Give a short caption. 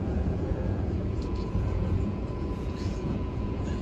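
Kawasaki R142A subway car heard from inside while running between stations: a steady, loud low rumble of wheels on track.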